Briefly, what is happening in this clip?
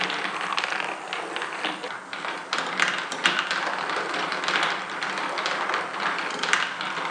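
Marble machine running: steel marbles rolling and clicking along the mini golf tracks and dropping through the holes, over a steady clatter from the marble lift. The clicking and rattling go on without a break.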